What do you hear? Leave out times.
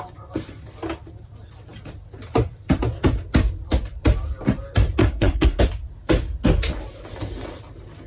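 A PVC wall panel being pressed and patted onto the wall by hand, the plastic giving irregular taps and clicks.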